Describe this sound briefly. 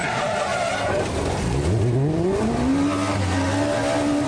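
Rallycross car engines revving hard through a corner, their pitch climbing and dropping with throttle and gear changes, with tyre squeal on the track surface.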